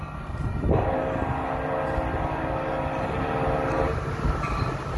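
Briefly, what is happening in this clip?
Approaching Metra F40 diesel locomotive sounding its horn over the low rumble of the train.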